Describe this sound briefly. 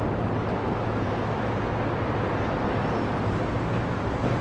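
Road traffic passing.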